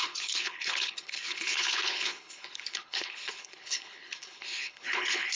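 Irregular knocks, clicks and scrapes of a Husqvarna 380CD chainsaw's removed top cover being handled against the saw body and tools, loudest about one and a half seconds in and near the end.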